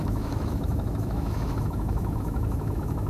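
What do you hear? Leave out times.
Steady low rumble with a faint engine hum from a distant boat, and a few light clicks from the spinning rod and reel being handled.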